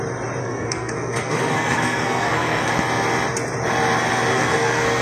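Large-format inkjet printer running a printhead cleaning cycle: a steady machine hum, with a motor whirring in about one and a half seconds in. The whirring dips briefly and cuts off at the end.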